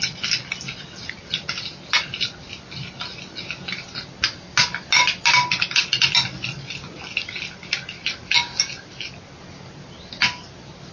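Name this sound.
spoon stirring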